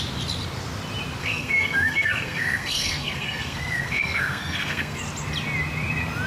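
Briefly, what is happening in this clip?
Many wild birds singing and chirping together, short overlapping notes all through, over a faint low hum.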